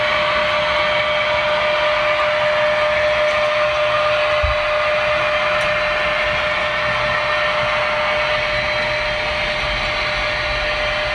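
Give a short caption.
H0-scale model electric locomotive running on the layout: a steady motor whir with a constant even-pitched tone.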